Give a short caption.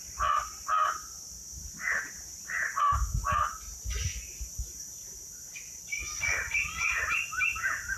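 Crows cawing in short, harsh calls, mostly in pairs.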